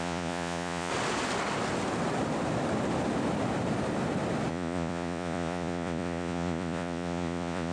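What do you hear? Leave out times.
Sea surf breaking and washing steadily, with wind on the microphone.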